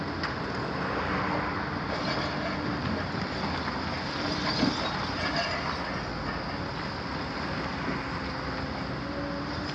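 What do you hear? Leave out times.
Hitachi 250 long-front demolition excavator's engine and hydraulics running steadily as its demolition grab tears at the top of a masonry wall. Now and then there are sharp knocks of concrete and debris breaking off and falling.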